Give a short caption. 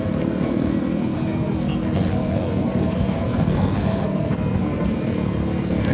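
A sport bike's engine running and revving through a long wheelie, with its pitch rising and falling.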